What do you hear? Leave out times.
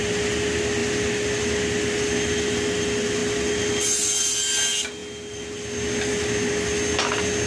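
A benchtop router table whining steadily as it rounds over the edges of a wooden strip.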